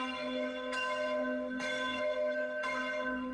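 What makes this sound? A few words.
church bell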